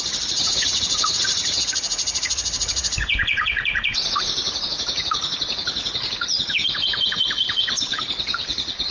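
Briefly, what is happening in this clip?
Common nightingale singing: a string of varied phrases of rapid repeated notes, fast trills and whistles, separated by short pauses.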